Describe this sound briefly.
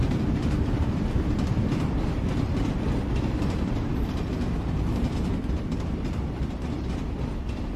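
Passenger train passing.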